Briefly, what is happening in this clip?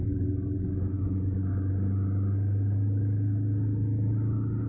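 Honda NC750X's parallel-twin engine droning steadily at cruising speed, with road and wind noise, heard close to the front wheel.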